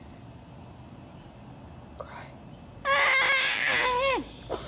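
A loud, high, wavering cry in one voice, about a second and a half long, starting about three seconds in and falling in pitch at its end. It is followed by a couple of short breaths.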